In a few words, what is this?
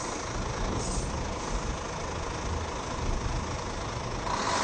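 truck engine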